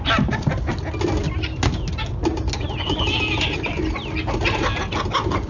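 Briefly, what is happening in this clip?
A flock of chickens, hens and roosters, calling in alarm as a dog chases them.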